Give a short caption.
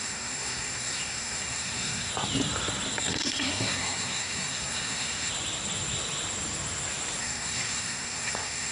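Outdoor tree-canopy ambience.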